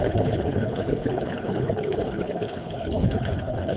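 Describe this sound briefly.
Muffled underwater sound picked up through a camera's waterproof housing: a steady low rushing and gurgling rumble with a faint hum underneath.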